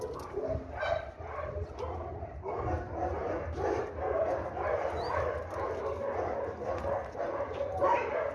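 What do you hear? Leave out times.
A dog barking over and over in short calls one after another.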